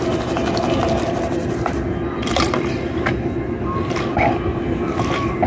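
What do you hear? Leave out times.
Plastic gold pan being swirled and tilted in a tub of water to wash off pay dirt: faint water sloshing with scattered clicks of gravel and small stones knocking in the pan, over a steady low hum.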